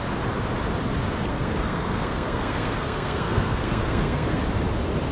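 Ocean surf rushing in over a rocky shore, a steady wash of noise that swells and eases near the end, with wind buffeting the microphone.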